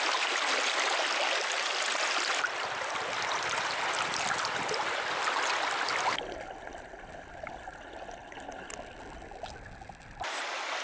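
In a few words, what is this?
river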